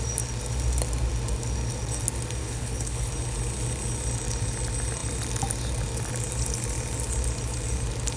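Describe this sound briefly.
Lumps of chalky mineral soaking in water, fizzing and crackling faintly as air bubbles escape from the pores, over a steady low hum.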